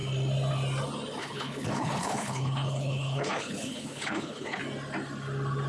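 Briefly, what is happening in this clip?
JCB 3DX backhoe loader's diesel engine running, its hum rising and falling as the backhoe arm digs and dumps soil. Sharp clanks and knocks from the bucket and arm.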